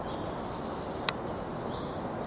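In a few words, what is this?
birds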